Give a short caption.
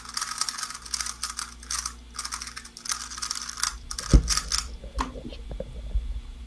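Plastic 3x3 speedcube being turned quickly by hand.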